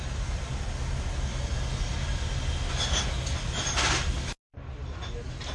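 Steady low rumble of an Airbus A330-300's cabin air and systems before departure, with paper rustling as a printed menu is handled about two and a half to three and a half seconds in. The sound drops out to silence for a moment just before four and a half seconds in, then the rumble carries on.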